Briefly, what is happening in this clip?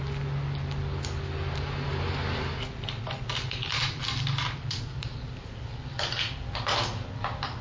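Small metallic clicks and clinks of an Allen key working the top cap bolt on a road bike's stem, in scattered clusters over a low steady hum.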